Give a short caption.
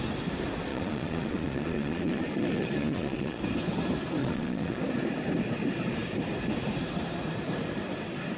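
SNCB M6 double-deck passenger coaches of an intercity train rolling past at low speed.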